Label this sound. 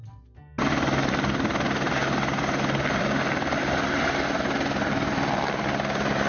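helicopter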